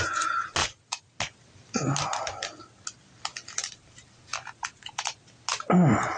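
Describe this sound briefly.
Hard plastic action-figure parts clicking and tapping as a piece is pushed to snap onto the Buzz Lightyear figure and won't seat properly. Scattered sharp clicks are heard.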